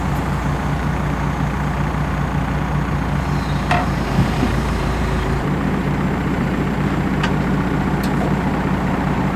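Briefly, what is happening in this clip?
Backhoe's diesel engine running steadily as its hydraulic arm lifts a log.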